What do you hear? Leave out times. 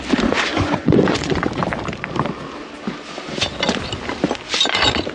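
Stones knocking and clinking against each other, with scrapes, as dry rocky soil is dug out among boulders.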